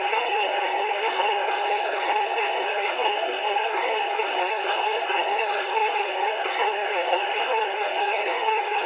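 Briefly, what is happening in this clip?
Sound decoder of an HO-scale Fairbanks-Morse Train Master model playing a steady diesel engine sound through the locomotive's small, tinny speaker.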